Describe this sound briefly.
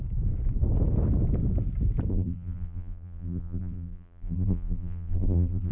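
Wind buffeting the camera's microphone in gusts, loud and rumbling.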